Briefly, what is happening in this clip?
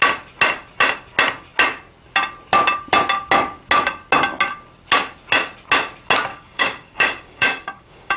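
Hand hammer striking a red-hot 5/8-inch square steel bar on the anvil to upset a square corner, each blow ringing.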